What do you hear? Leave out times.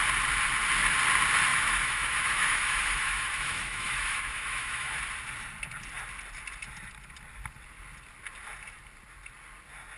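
Wind rushing over a helmet camera's microphone as a mountain bike rolls downhill over a rocky dirt trail, with the bike rattling along.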